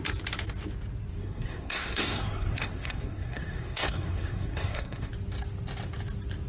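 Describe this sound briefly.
Hand tools clicking and clinking against the metal split coupling of a Grundfos NBS pump as its bolts are tightened. Several sharp metallic clicks come at irregular intervals, some in quick pairs, with quieter rattling between them and a faint steady hum underneath.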